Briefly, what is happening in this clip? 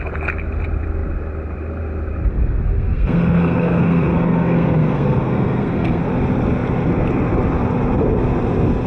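Motorboat engines droning steadily across open water, with wind on the microphone and waves.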